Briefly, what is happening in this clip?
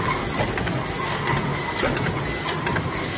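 Servo-driven six-lane plastic bag-making machine running: a dense mechanical clatter of rapid clicks from its feed, heat-sealing and cutting cycles.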